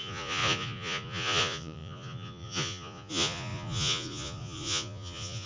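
Cardboard and plastic packaging rustling and crinkling in a series of short bursts as a plastic-wrapped item is pulled out of a cardboard shipping box.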